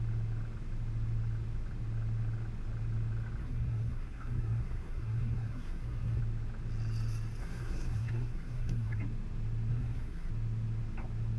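Boat's outboard motor running at idle: a steady low hum that pulses about twice a second. A brief hiss sounds about seven seconds in.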